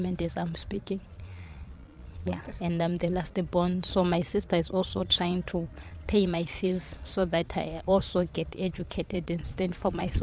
Binga Craft Centre, Zimbabwe - Linda Mudimba – education for rural women like me…
We are sitting with Linda in front of the Binga Craft Centre. I caught up with her here after Linda had a long day of working on deadlines in Basilwizi’s office. We are facing the busiest spot in the district; the market, shops, bars and taxi rank paint a vivid ambient backing track… Linda tells about the challenges that education poses to people from the rural areas and to women in particular; as well as the added challenge young BaTonga are facing as members of a minority tribe in Zimbabwe…
8 November, ~17:00